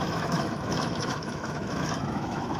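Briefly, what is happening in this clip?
Al-Ghazi tractor working a rotary tiller close up: engine under load and tines churning soil.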